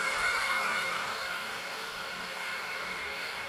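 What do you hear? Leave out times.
Small 12-volt electric oil-extraction pump running steadily, sucking warm engine oil up from the sump through the dipstick tube.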